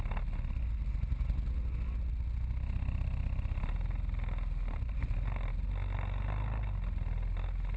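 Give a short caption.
ATV engines running under load on a rough, muddy trail. The machines' knocks and rattles sound through as they bounce over ruts.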